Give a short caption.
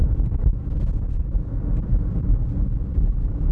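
Cabin noise of a 2011 Toyota RAV4 cruising: a steady low rumble of road and tyre noise, with the 2.0-litre four-cylinder engine running evenly under it.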